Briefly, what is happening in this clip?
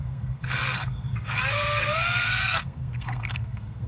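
Cordless power drill spinning a spool on its chuck to reel in fishing line, run in four bursts. The motor's whine rises and falls in pitch within each burst.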